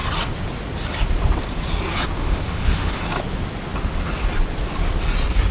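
A freshly sharpened Scandinavian-grind knife blade slicing through a sheet of paper in a series of short rasping strokes, roughly one a second. The cuts test the edge after a quick sharpening.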